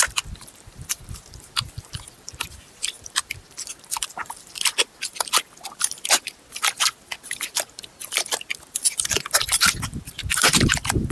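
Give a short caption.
Digging in wet beach sand: irregular crunching and scraping strokes.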